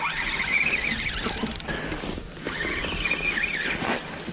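Fishing reel being wound, in two spells of cranking: a whirring gear whine that rises as the handle gets up to speed, with fine ticking.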